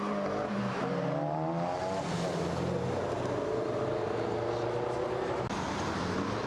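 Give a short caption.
Car engines revving hard as cars accelerate away.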